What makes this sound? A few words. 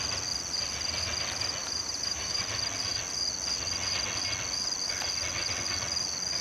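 freight train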